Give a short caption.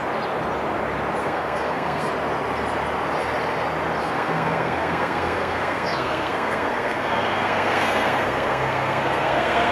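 Steady rushing outdoor background noise, with faint, short, high chirps of small birds scattered through it.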